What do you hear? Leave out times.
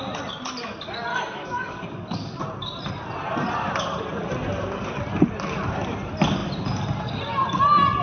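A basketball dribbled on a hardwood gym floor, giving repeated short thuds, over the voices of players and spectators echoing in a large gym.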